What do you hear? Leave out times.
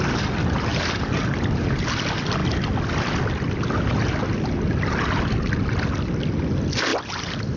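Wind buffeting the microphone in a steady low rumble, over the sloshing and splashing of legs wading through shallow estuary water.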